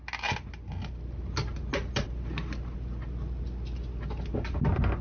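Light clicks and crinkles of kitchen handling: a foil lid peeled off a plastic yogurt cup, a few sharp taps, then a clear plastic clamshell container rattled and set down with a short clatter near the end.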